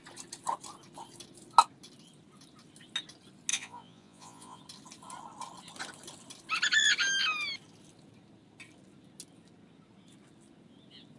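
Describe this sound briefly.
Scattered clicks and knocks of a shovel working a heap of wet mud.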